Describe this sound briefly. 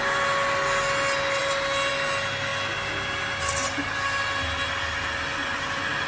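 Handheld electric trim router running at speed, its bit cutting the wood of an acoustic guitar's top to level a flat seat for the bridge.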